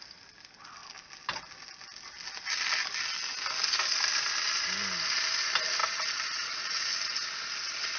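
A meat patty sizzling in a frying pan on a portable gas stove, quiet at first, then frying loudly from about two and a half seconds in as it is worked with a fork, with a few light clicks of the fork against the pan.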